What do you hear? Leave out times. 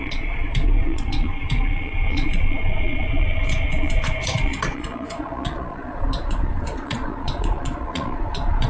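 Irregular clicking of a computer mouse's buttons and keyboard keys, many short sharp clicks spread throughout, over a steady low hum.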